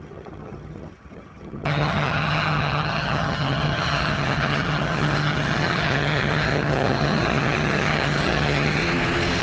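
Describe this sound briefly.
Wind buffeting the microphone.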